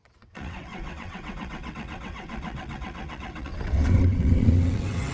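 Duramax diesel engine cranking on the starter for about three seconds, then firing about four seconds in and settling into a steady idle, heard from inside the cab. This is a restart after the fuel lines were bled again following an AirDog lift pump install, and this time the engine catches.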